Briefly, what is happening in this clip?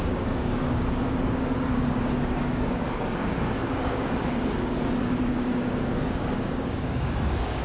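Street traffic noise with a city bus running close by.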